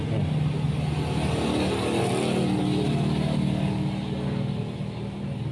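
A motor vehicle's engine passing by: its hum swells to a peak two to three seconds in, then fades away.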